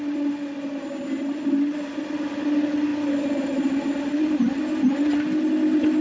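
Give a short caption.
Concrete needle vibrator running with a steady hum.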